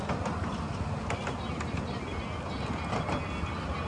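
Ride-on miniature railway cars rolling along the track: a steady low rumble of wheels on rail, with sharp clicks every half second or so as the wheels cross rail joints.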